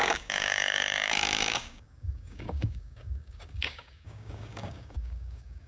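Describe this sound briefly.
A hammer knocking wooden stakes into the ground, several sharp strikes.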